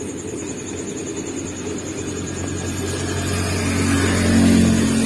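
A low motor hum swells and fades, loudest about four and a half seconds in, over a steady low background noise. A few faint clicks come from a rose-ringed parakeet cracking roasted chana in its beak.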